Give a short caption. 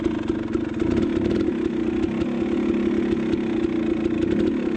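Two-stroke KTM 300 XC dirt bike engine running while being ridden, its pitch rising and falling a little with the throttle.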